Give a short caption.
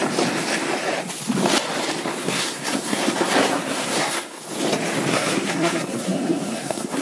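Snowboard sliding and carving down a groomed snow slope: a continuous rough scraping hiss of the board's edge on the snow, mixed with wind on the microphone, with occasional sharper scrapes.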